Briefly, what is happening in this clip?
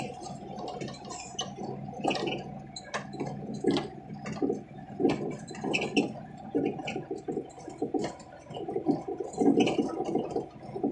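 Interior of a Mahindra Jeeto mini truck driving over a rough, potholed road.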